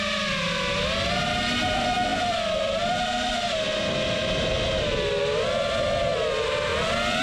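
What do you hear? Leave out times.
Multirotor drone's motors and propellers whining, the pitch sliding up and down continuously as the throttle changes.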